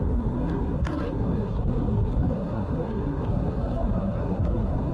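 Small crunches, clicks and scrapes of a hook being worked out of a fish's mouth with metal pliers, with a sharper click about a second in, over a steady low rumble.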